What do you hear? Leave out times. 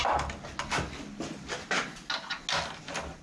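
Ratchet wrench clicking through repeated strokes as a bicycle's rear axle nuts are tightened.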